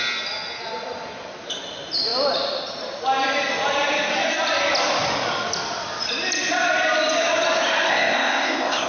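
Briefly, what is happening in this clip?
Basketball being dribbled and bounced on a hardwood gym court during a game, echoing in a large hall, with players and spectators shouting and calling out throughout.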